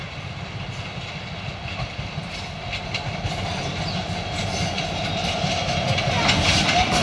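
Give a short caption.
Diesel-hauled passenger train approaching and passing close by: engine rumble and wheels on the rails, growing steadily louder.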